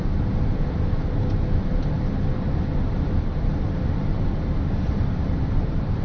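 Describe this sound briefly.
Steady cabin noise inside a Boeing 787-8 airliner in flight: a low rushing of airflow and engine.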